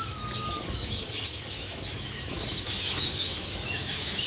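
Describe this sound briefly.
A group of young parrot finches in a wire cage twittering with many high chirps, and a few short whistled notes early on. Wings flutter as birds fly between perches.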